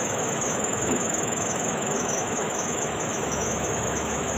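A cricket chirping in a continuous high-pitched trill, over a steady background hiss.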